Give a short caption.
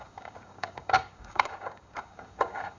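Small wrench turning the nut on a push-button power switch mounted through a plastic hoverboard shell.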